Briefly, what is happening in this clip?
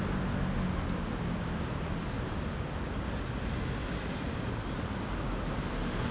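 City street traffic noise.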